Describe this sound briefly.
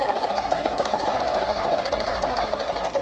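Pfaff 230 sewing machine running steadily while sewing a wide zigzag stitch, with a rapid, even clatter.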